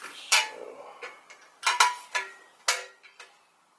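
Hella Sharptone horns and their mounting bracket clicking and knocking as they are handled and fitted together. There are a few sharp taps: one about half a second in, two in quick succession around two seconds, and one near three seconds, some ringing briefly.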